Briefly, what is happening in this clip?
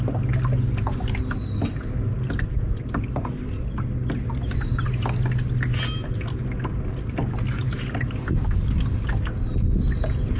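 A kayak's small electric trolling motor running with a low steady hum while the boat trolls on calm water.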